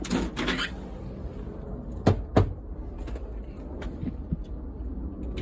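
A metal storm door rattling as it is handled and swung open, then two sharp knocks on a wooden front door, about a third of a second apart, a little over one and a half seconds in.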